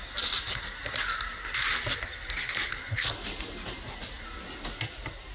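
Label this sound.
rustling leaves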